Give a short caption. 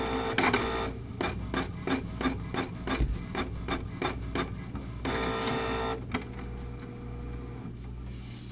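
Canon Pixma MG3220 inkjet printer printing a page.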